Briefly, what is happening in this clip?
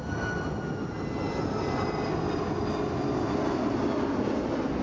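Airbus A330 airliner on final approach passing overhead, a dense low jet rumble mixed with wind buffeting the microphone.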